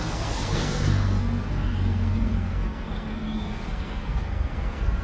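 City traffic: a motor vehicle's engine humming for the first few seconds over a steady low rumble of street traffic.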